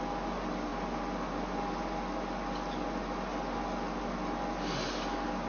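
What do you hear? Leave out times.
A steady hum with a constant tone runs throughout.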